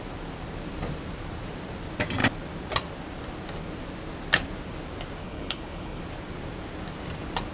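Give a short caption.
Scattered, irregular sharp clicks and light taps of small metal and plastic parts being handled while a 2012 Mac Mini is disassembled: its perforated metal vent grille and a plastic internal cover.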